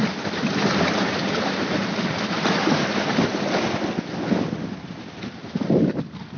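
Sea surge washing and breaking against rocks around an inflatable dinghy, with wind buffeting the microphone and a steady low hum underneath; one surge swells louder about six seconds in.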